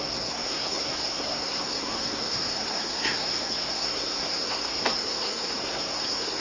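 Steady high-pitched insect chorus, like crickets trilling, with two brief faint chirps about three and four and a half seconds in.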